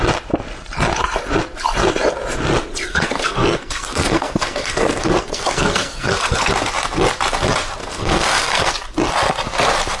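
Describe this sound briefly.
Shaved ice crunching as it is bitten and chewed, mixed with the squeak and crunch of shaved ice being squeezed into lumps in gloved hands. The crunches come densely and unevenly throughout, very close to the microphone.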